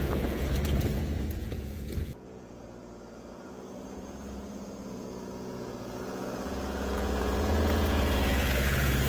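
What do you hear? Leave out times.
Nissan Patrol 4x4 crawling over a rocky forest track, its engine running at low speed with the revs rising and falling, with stones crunching under the tyres. It grows louder as it nears.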